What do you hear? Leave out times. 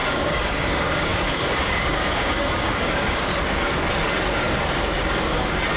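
Steady rumbling and rattling of a passenger trailer towed by a coal-fired steam traction engine, heard from aboard the moving trailer.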